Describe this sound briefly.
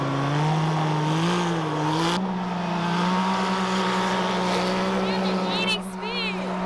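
Two Can-Am side-by-side UTVs tethered by a tow strap, both in high range, spinning a donut together on snow-covered ice.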